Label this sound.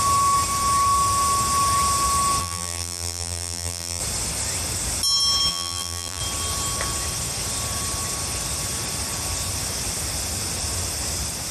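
chime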